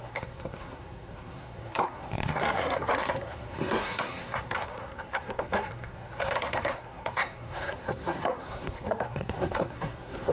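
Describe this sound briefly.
Hand-tool work on a Jeep Wrangler's 2.0 turbo engine bay: a 10 mm tool and the engine cover give irregular clicks, knocks and short scrapes as the cover's fasteners are undone and the cover is worked loose.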